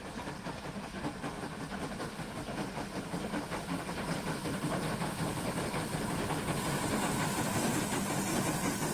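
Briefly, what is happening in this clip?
Two GWR steam tank engines, 6400-class pannier tank 6430 and 4500-class small prairie 4566, double-heading a departing train, their exhaust beats coming fast and growing louder as they approach and pass.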